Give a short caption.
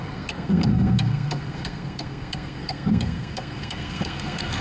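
Engine and road noise of a moving car heard from inside the cabin, a steady low rumble.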